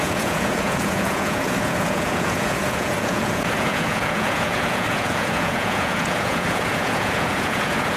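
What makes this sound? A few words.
ambient noise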